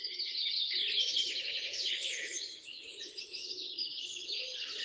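Many small birds chirping and trilling at once, a dense overlapping chorus that fades in over the first second.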